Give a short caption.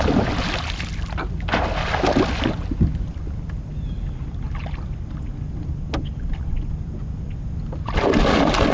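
A largemouth bass striking a topwater frog lure right at the boat and thrashing at the surface as it is fought and netted.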